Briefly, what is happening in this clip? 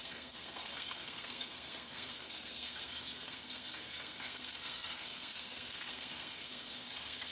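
Salmon fillet searing skin side down in olive oil in a frying pan: a steady sizzle with fine crackling, over a faint low hum.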